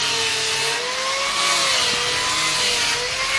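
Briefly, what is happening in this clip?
Hand-held angle grinder with a sanding disc, sanding a wooden frame.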